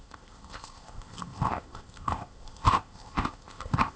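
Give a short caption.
Close-miked chewing and dull crunching of crumbly white chunks, irregular crunches in quick succession.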